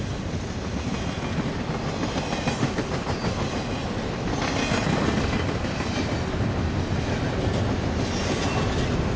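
CSX double-stack intermodal container cars rolling past close by: a loud, steady rumble of steel wheels on rail with scattered clicks and knocks from the wheels, growing a little louder about halfway through.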